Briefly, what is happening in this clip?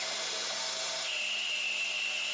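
CNC lathe turning a metal bar: a steady machine whir with a hiss of cutting.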